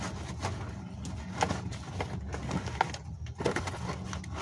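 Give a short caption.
Cardboard box being handled and lowered over a small tree.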